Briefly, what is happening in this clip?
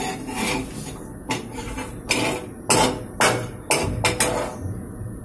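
A metal spoon stirs and scrapes inside a stainless steel kadai, knocking and clinking irregularly against the pan.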